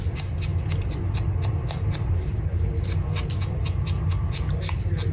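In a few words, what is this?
ink dauber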